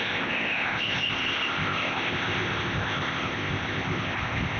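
Steady outdoor street ambience: a constant rush of traffic-like noise, with a few faint high chirps about a second in.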